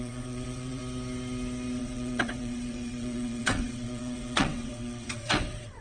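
A big hammer striking the steel steering knuckle of a 2005 Toyota Highlander five times, about a second apart, to shock the tie rod end's tapered stud loose from the knuckle. A steady hum runs under the first blows and stops shortly before the last one.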